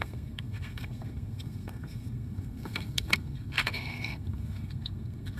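Plastic packaging and a small plastic adapter being handled on a table: scattered light clicks and taps, a few louder clicks a little after two and a half seconds in, and a short plastic crinkle about three and a half seconds in, over a low steady hum.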